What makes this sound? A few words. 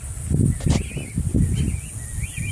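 bird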